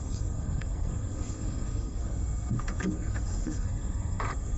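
Insects in the riverbank trees keep up a faint, steady high-pitched drone over a low rumble of wind. A few light knocks and clicks come in the middle, the loudest about two and a half seconds in.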